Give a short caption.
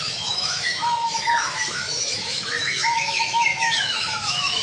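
Zebra dove (perkutut) cooing in repeated short, pulsed phrases, over dense high chirping and squawking from other birds.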